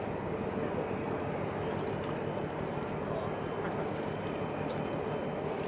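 Steady distant hum of a large container ship under way, with an even mid-pitched tone running through a constant wash of noise.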